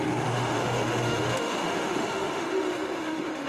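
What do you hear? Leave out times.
Metal lathe running, its cutter taking light finishing passes on a welded-on sleeve over a rifle barrel: a steady motor hum with a hissing cut on top.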